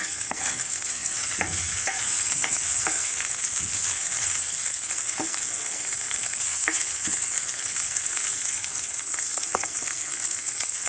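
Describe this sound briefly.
Chopped Cypriot wine sausage pieces sizzling in a stainless steel frying pan, stirred with a wooden spatula that clicks and scrapes against the pan.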